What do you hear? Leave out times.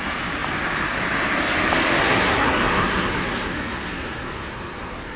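Street traffic: a vehicle passes.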